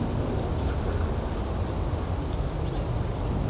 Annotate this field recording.
European aspen, Espe, Zitterpappel, Populus tremula shaking in light wind, at the edge of a former disposal site. west german garbage was dropped on this east german landfill. (Sony PCM D50)